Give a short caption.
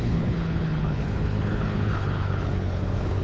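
A VT250 rental kart's engine heard onboard at racing speed. The revs climb along each straight and drop back into each corner, again and again, and the tyres squeal briefly through several of the corners.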